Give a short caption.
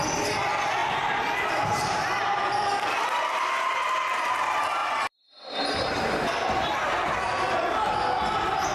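Live game sound of a basketball being dribbled on a gym's hardwood court, mixed with players' and spectators' voices.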